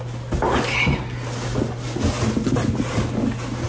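Cardboard shipping box being handled and its flaps pulled open: a sharp scrape a little over half a second in, then a run of small irregular crackles and taps.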